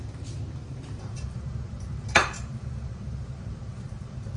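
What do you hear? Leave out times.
Scattered sharp clinks of kitchen utensils against glass and ceramic bowls while ingredients are mixed by hand, about ten in all, with a few louder knocks. A low steady hum runs underneath.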